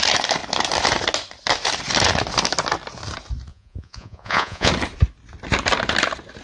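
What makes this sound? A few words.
plastic packaging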